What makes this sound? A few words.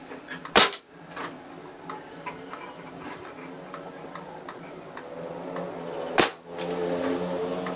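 air pistol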